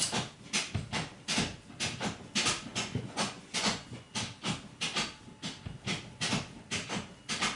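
A steady run of sharp clicks, about two to three a second.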